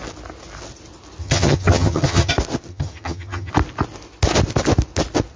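Background noise: a rapid, irregular run of knocks and clatter that starts about one and a half seconds in, with a loud knock just before two seconds and a second cluster in the last second and a half.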